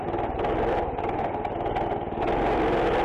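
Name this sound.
go-kart engine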